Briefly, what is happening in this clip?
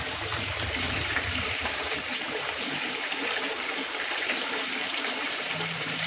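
Water pouring from a pipe into a koi tank, a steady splashing rush of falling water.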